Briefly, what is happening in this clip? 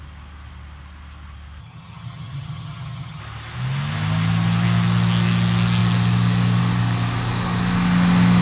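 Zenith CH701 light kit aircraft's propeller engine running steadily.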